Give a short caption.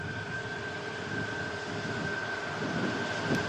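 Lufthansa Airbus A340's four jet engines running steadily as the airliner taxis: an even rushing jet noise with a high whine and a lower hum held at constant pitch.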